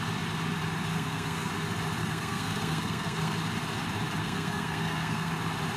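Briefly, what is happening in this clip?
Claas Lexion 750 combine harvester running steadily while cutting and threshing winter barley: a constant engine and machinery drone with a steady low hum, growing a little louder as the combine comes closer.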